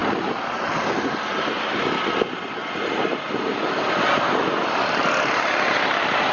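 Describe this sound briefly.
Bombardier Dash 8 Q400 turboprop's Pratt & Whitney PW150A engines running at taxi power.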